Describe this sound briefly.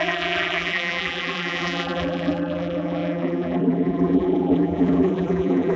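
Racing sportbike engines held at high revs, their pitch rising and falling as the bikes pass.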